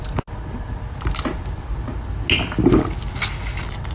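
Close mouth sounds of biting into a jelly fruit candy: faint soft squishing, with a sharp click about two and a half seconds in.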